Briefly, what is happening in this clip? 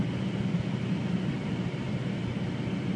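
Light aircraft's piston engine and propeller heard from inside the cabin, droning steadily in flight.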